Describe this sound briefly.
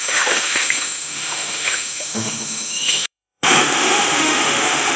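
Tropical forest ambience.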